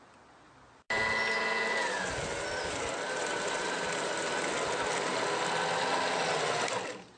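An Allett battery-powered cylinder mower, fitted with a scarifier cassette, runs while being pushed across the lawn, its spring tines combing moss and thatch out of the grass. The motor and reel make a steady whine of several tones. It starts suddenly about a second in, dips slightly in pitch soon after, and stops shortly before the end.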